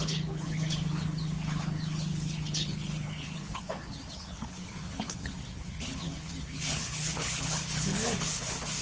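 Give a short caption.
Hands rubbing and scratching a baby macaque's fur and cloth dress while grooming it.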